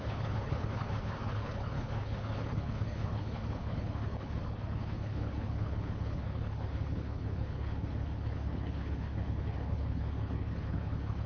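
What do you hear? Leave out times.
Heavy truck diesel engine idling steadily with an even low throb.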